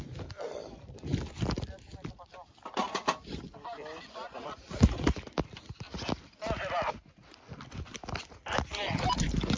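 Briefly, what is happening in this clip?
A person crying out in high, wavering, wordless cries while speeding down a zipline, over a rushing noise.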